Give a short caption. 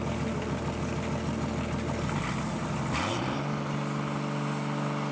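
VM/BMW D190 marine diesel running unevenly on its first start after a rebuild, its speed shifting several times, with cooling water splashing out of the wet exhaust hose. The poor running comes from a leaking shaft seal at the front of the injection pump, which the owner blames for it.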